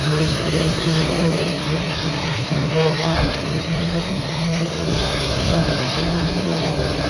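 Large multi-rotor agricultural spraying drone flying low, its propellers giving a steady droning hum of several stacked tones, with the pitch wavering slightly as it manoeuvres.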